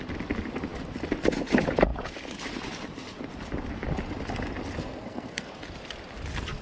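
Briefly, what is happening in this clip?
Mountain bike riding down a leaf-covered dirt trail.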